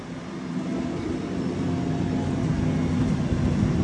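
Merlo P27.6 telehandler's diesel engine running steadily, growing louder as the machine drives closer.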